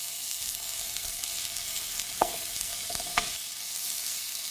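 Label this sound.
frying steak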